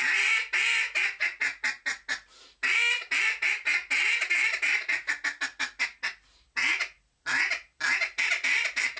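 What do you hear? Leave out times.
A Cadence duck call blown in a hunting sequence that imitates a hen duck. Runs of rapid quacks and fast chatter are broken by short pauses.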